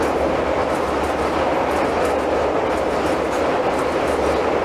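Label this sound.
train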